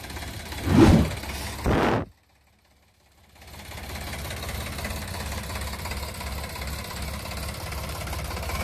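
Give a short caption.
Sonalika DI 47 RX tractor's diesel engine running steadily as the tractor drives off.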